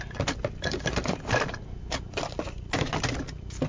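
Small items and plastic packaging clattering and rustling as a hand rummages in a plastic storage drawer: an irregular run of clicks and knocks.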